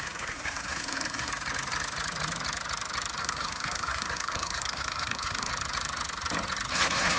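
Tractor's diesel engine running steadily with a fast, even chugging, driving a front-mounted wheat reaper; it grows louder and noisier near the end.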